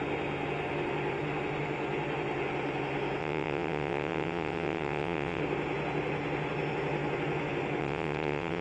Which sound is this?
Washing Machine Empty and Spin (contact mic)
Washing machine emptying out and doing a spin cycle, recorded with a contact mic.
Mono, contact mic (JrF)
contact-mic, spin-cycle, washing-machine